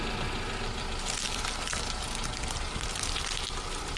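Car tyre rolling slowly over packages wrapped in dried leaves, the leaf wrappers crackling and snapping as they are crushed flat, over a steady low engine rumble. The crackles start about one and a half seconds in and come thicker towards the end.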